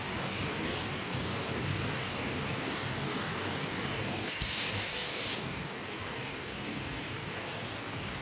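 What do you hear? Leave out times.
High-frequency PVC welding and embossing press running with a steady rushing hiss.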